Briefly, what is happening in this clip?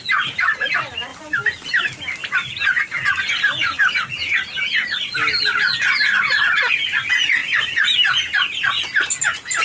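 A flock of three-month-old turkey poults calling together.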